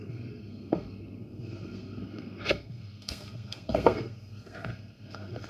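A cardboard smartwatch box being handled and opened, lid lifted off: a handful of soft knocks and rustles, the loudest about three and a half seconds in, over a steady low hum.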